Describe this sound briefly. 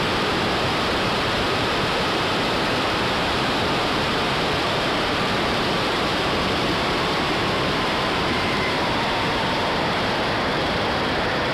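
RC model jet's engine and airflow heard from the onboard camera: a loud, steady rush with a faint whistling tone that slowly sags in pitch.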